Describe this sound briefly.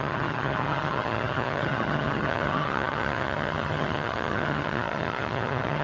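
Twin-engine wide-body jet airliner rolling out on the runway just after landing, a steady jet engine roar with a faint whine.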